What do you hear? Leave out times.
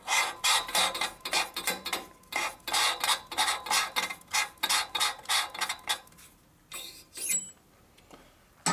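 Rapid, repeated metal-on-metal rasping in the valve seat of a Harley shovelhead cylinder head, as a valve is twisted back and forth against its freshly cut seat to mark the contact band.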